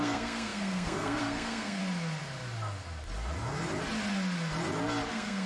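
Honda S2000's four-cylinder engine revved four times through its exhaust with the factory catalytic converter, whose inner mesh has broken loose. Each rev climbs quickly and then winds down slowly.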